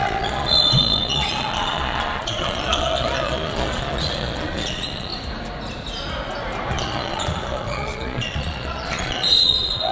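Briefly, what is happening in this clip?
Gym sounds during live basketball play: a basketball bouncing on the hardwood court under constant crowd chatter and voices in a large hall.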